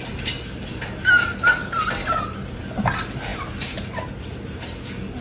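A puppy whining briefly: a few high, wavering squeaks about a second in, among scattered soft clicks and splutters from a plastic squeeze bottle drizzled over a tray of puppy food.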